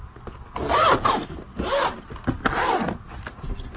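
Zipper on a padded laptop sleeve being pulled in three quick strokes, each with a rising and falling pitch.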